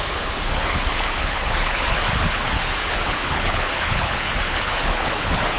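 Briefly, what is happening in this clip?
Small surf washing onto a sandy beach, with wind buffeting the microphone in a low rumble.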